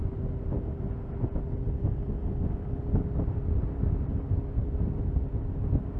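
Suzuki GSX-R sport bike's engine running at a steady cruise, with wind and road rumble on the microphone. A second, lower steady tone joins about halfway through.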